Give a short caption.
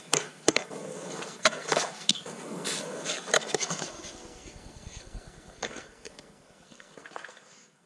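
Skateboard rolling on concrete, with many sharp clacks and knocks of the board and trucks striking the ground and a ledge edge.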